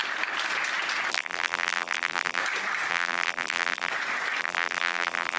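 Audience applauding, dense and steady.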